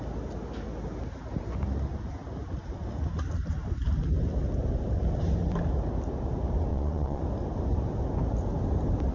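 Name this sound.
wind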